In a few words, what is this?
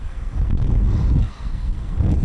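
wind noise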